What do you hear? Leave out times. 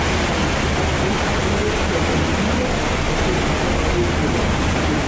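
Steady rush of churning water from a motor barge's propeller wash in a lock chamber, with a low engine drone beneath it.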